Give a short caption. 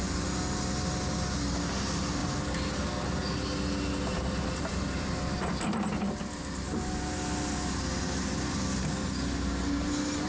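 Hyundai 140 tracked excavator running steadily under load while digging clay, its engine and hydraulics holding several steady tones that shift as the boom and bucket work.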